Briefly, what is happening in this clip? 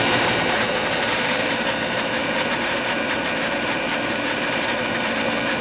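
1971 McGraw Edison Thomas Edison 6000 BTU window air conditioner running on cool, its fan blowing air and compressor running steadily.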